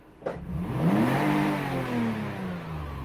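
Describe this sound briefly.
Car engine snap-throttled from idle with all cylinders firing, no misfire.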